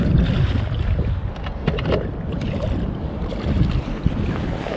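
Wind buffeting the microphone, with irregular splashing as a walleye thrashes in a landing net and is scooped out of the river.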